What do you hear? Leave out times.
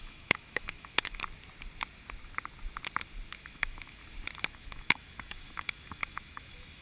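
Handling noise of a hand-carried camera: many irregular sharp clicks and scuffs over a steady hiss.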